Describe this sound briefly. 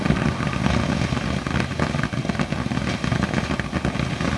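Ground firework fountain spraying sparks: a continuous rushing with dense, rapid crackling.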